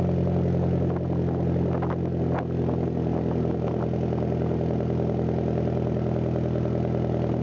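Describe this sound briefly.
Hyundai Genesis Coupe's turbocharged 2.0-litre four-cylinder, through a Turboxs RS turboback single-exit exhaust, just fired on a cold start.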